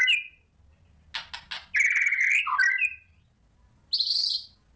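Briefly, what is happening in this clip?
White-rumped shama singing loudly in bursts of fast, varied phrases.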